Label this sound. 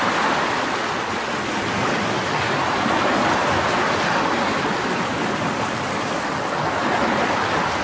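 water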